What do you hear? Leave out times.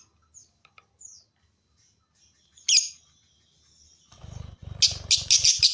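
Caged lovebird doing its long 'ngekek' chatter.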